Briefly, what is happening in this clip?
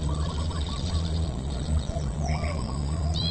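Outdoor ambience of birds calling.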